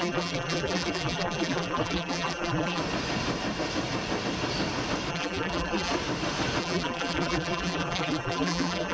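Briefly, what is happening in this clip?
Hunslet steam locomotive working under steam, heard from its own cab: a rapid, even beat of exhaust chuffs from the chimney over a constant hiss of steam.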